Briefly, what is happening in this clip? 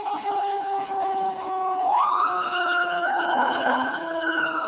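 Two or more fire truck sirens sounding together. One winds slowly down in pitch throughout.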